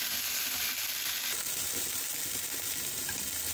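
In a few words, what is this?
frying chicken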